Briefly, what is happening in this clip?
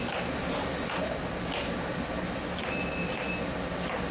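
Scalloped kitchen knife slicing bell peppers on a plastic cutting board.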